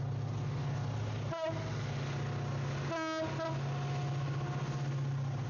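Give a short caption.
EMD CC 205 diesel locomotives running past with a loud, steady, deep engine drone, the horn sounded in short toots.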